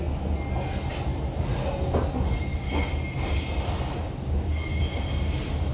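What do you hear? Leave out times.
Inside a KA Walahar Ekspres passenger coach on the move: a steady low rumble of the wheels on the rails, with faint high wheel squeals now and then and a few light knocks.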